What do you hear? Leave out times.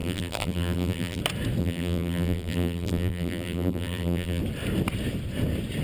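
Wind buffeting the microphone of a camera riding on a mountain bike, mixed with the rumble of knobby tyres on a rough dirt trail. Now and then the bike gives a brief knock or rattle over bumps.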